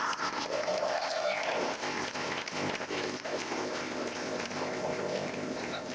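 Concert audience applauding steadily, with voices in the crowd close by and one voice held for about a second near the start.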